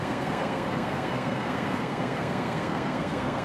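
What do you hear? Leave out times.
Running noise inside the cab of a 500 series Shinkansen train as it leaves a station and picks up speed.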